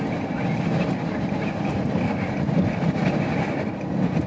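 Steady low rumble of a vehicle heard from inside its cabin, with a faint steady hum underneath.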